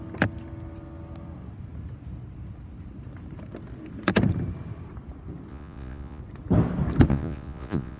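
A car's electric power seat motor whirring steadily for about a second and a half, with a sharp click partway through. Then a single clunk, and a cluster of knocks and clicks from the seat and door trim being handled near the end.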